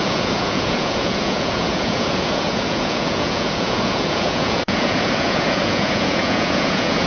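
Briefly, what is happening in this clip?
Steady rushing of white water tumbling over the rocks and rapids of a mountain stream and a small cascade into a plunge pool.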